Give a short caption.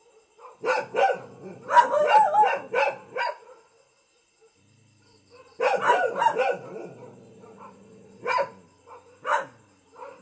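Mixed-breed village dogs barking in repeated short bouts of several barks each.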